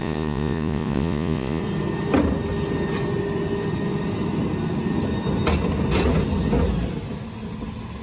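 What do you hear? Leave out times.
New Way rear-loader garbage truck running with a steady hydraulic hum while its cart tipper lifts and dumps recycling carts into the hopper, with repeated knocks and clatter of carts and recyclables.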